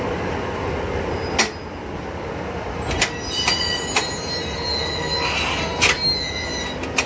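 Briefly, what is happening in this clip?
DB class E 60 electric locomotive, with its rod-coupled wheels, moving slowly on the track.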